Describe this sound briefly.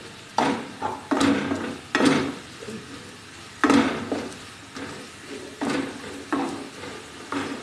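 Coarsely ground moong dal sizzling in hot ghee in a non-stick pan, stirred and scraped with a spatula in repeated strokes while it is roasted toward golden.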